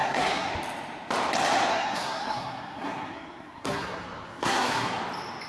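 Racquetball rally: five sharp cracks of the ball off racquets and the court walls, a second or so apart, each ringing out in the enclosed court's echo.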